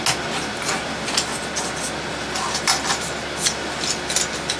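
A few scattered clicks and light rubbing of 3D-printed plastic parts being worked by hand, a leg piece moved in its joint that is stiff from a glob of super glue. The clearest clicks come just after the start and near three seconds.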